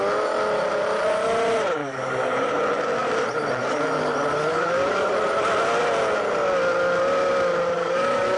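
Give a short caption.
Drone's electric motors and propellers whining as heard from the onboard camera, the pitch rising and falling as the throttle changes.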